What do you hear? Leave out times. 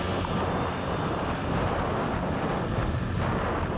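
Snowmobile engine running ahead while it tows a snowboarder.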